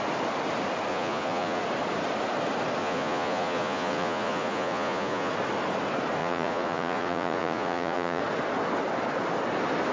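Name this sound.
rapids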